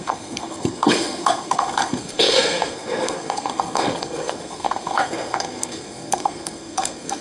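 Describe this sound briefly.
Flat screwdriver prying and scraping at the snap-fit plastic cap of a sewing machine motor housing: irregular small clicks and scrapes of metal on plastic.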